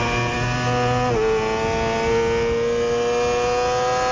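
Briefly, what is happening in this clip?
Yamaha YZF-R6's inline-four engine heard from onboard at high revs, the pitch climbing through the gears and dropping under braking and downshifts.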